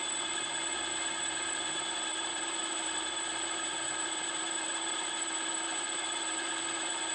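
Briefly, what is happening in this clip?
Milling machine spindle running at high speed as a center drill cuts into a small metal rod: a steady whine with several held tones.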